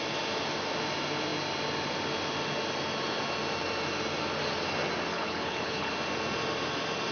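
Steady machinery din of an engine assembly plant floor: a constant hum with several steady tones over an even hiss.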